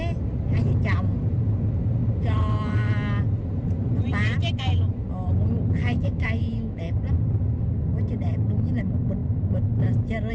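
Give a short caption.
Steady low road rumble inside a moving car's cabin, with people talking over it.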